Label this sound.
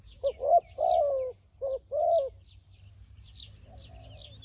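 dove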